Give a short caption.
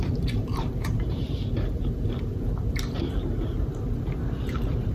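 A person chewing crunchy food close to the microphone: loaded nachos.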